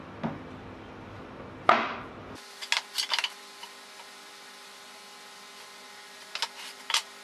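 Pine boards being laid out and shifted on a workbench: a loud knock about one and a half seconds in, then bursts of short wooden clacks and knocks as the boards are pushed together, over a faint steady hum.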